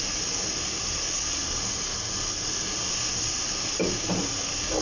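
Sliced onion and diced tomatillos frying in oil in a pot, a steady sizzle, with a couple of light taps near the end.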